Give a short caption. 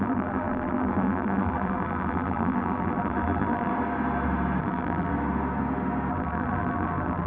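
Several gongs ringing together in a dense, sustained wash of many overlapping tones with a deep low hum beneath, the level steady and no single strike standing out.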